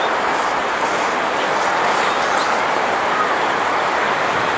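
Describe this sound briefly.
Steady outdoor background noise, an even hiss with no engine or horn standing out.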